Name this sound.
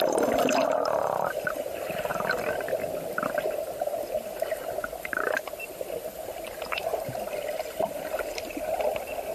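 water splashing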